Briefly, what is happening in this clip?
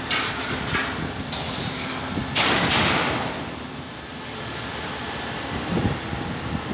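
Zoomlion truck-mounted crane's engine running steadily while it lifts a steel beam.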